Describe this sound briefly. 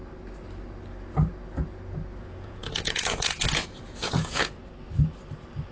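A deck of oracle cards being riffle-shuffled by hand.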